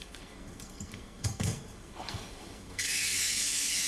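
Small clicks and knocks as a handheld electric screwdriver is handled and fitted onto a nylon fastener. About three seconds in, its motor starts with a steady high whir, driving the fastener.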